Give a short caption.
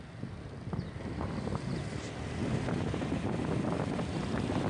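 Wind buffeting the microphone while riding a motorbike on a rough dirt road, over the engine and road rumble, with scattered knocks and rattles from the bumps.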